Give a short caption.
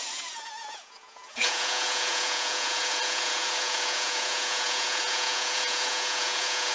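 Wood lathe spinning a wooden bowl, with a steady hiss and a faint hum from the machine.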